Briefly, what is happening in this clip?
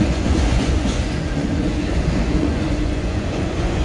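CN freight train of enclosed autorack cars rolling past close by, a steady rumble of wheels on rail with occasional clacks.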